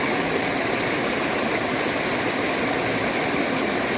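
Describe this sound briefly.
Rushing water of a shallow rocky stream cascading over boulders: a steady, even rush that holds the same level throughout.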